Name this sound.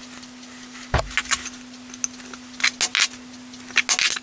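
drill press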